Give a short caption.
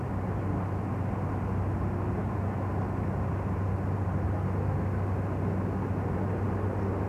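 Eight-wheeled armoured personnel carrier's engine idling: a steady low drone under a wash of outdoor noise.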